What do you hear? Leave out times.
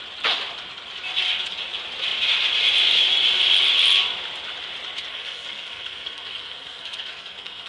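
Steam-engine-powered 1880s Gaar Scott circular sawmill.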